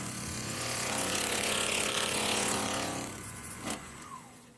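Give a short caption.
Wood lathe running with a heart-shaped ash bowl spinning on it, a steady hum, while a hand-held pad pressed against the spinning wood makes two long hissing rushes, the first cutting off abruptly.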